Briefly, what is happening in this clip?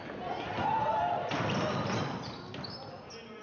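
A basketball bouncing on a hardwood gym floor during live play, with players and people courtside calling out. Everything echoes in a large sports hall.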